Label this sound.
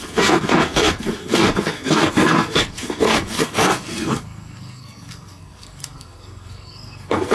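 hand plane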